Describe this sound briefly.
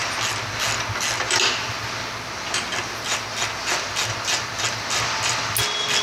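Ratcheting 9/16 socket wrench clicking in quick runs as 3/8 bolts are tightened to fix a light-fixture arm to a metal pole, with a few sharper metal knocks among the clicks.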